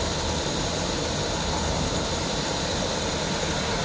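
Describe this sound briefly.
Tilley pressure lantern burning paraffin, its pressurised burner giving a steady hiss.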